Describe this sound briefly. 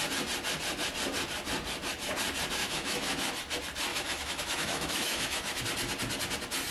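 A sanding sponge scrubbed quickly back and forth over drywall joint compound patched around shelf bracket rods on a wall, sanding the compound between coats. It makes a quiet, fast, even scratching.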